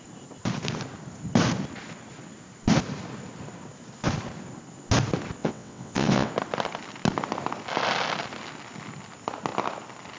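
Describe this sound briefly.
Aerial fireworks shells bursting.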